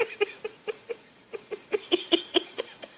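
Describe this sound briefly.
A cat chattering.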